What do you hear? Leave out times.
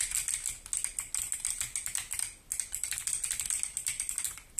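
Akko Mod007v2 mechanical keyboard with clicky Kailh Box Jade switches being typed on.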